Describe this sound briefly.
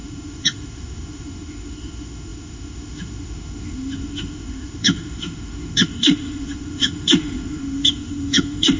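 Peregrine falcon calling at the nest box.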